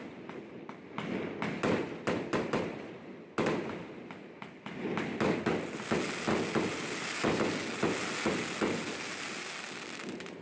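Fireworks going off: an irregular run of sharp bangs and pops, many close together, growing denser from about four seconds in and thinning out near the end.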